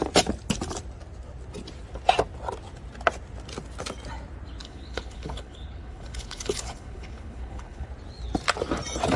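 Cardboard and styrofoam battery packaging being handled and opened: scattered sharp knocks and rustles, busiest in the first second and again near the end as the boxed car battery is pulled out, over a low steady hum.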